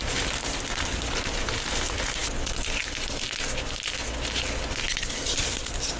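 Blocks of gym chalk crushed and crumbled by hand into powder: a dense run of dry crackles and crunches, with a few sharper snaps as pieces break.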